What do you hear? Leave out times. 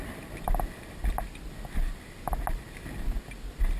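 Footsteps of a person walking through dry marsh grass, at walking pace.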